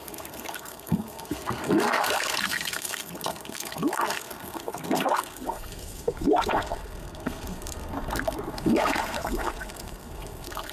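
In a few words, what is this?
clay kneading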